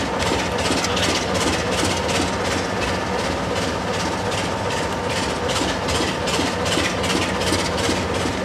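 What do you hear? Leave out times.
Heritage diesel locomotive running under a slow-moving train, a steady engine drone heard from an open coach window, with a fast regular ticking over it.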